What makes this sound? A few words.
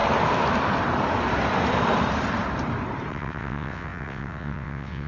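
vehicle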